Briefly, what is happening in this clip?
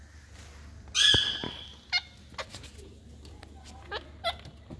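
Indian ringneck parakeets calling.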